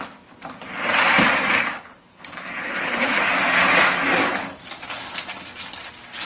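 Lionel O-gauge electric train running along the track, its motor whirring and wheels rattling. It moves in three spurts, the last and longest ending about four and a half seconds in, after which it stops.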